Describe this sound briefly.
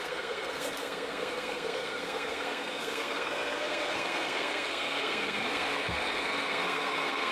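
Radio-controlled model wheel loader's electric drive motor and gearbox whining steadily as it drives, getting louder as it comes closer.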